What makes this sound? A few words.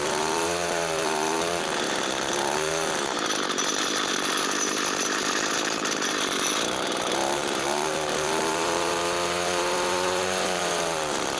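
string trimmer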